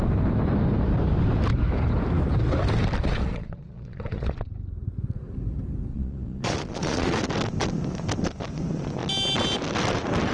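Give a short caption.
Motorcycle riding at road speed, with wind buffeting the helmet-mounted microphone over the engine.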